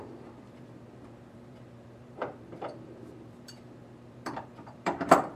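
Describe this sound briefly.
Irregular rustles, clicks and light knocks of hands tying a thread onto the wooden crossbar of an EarthLoom, the first step of warping it. The sounds come in clusters.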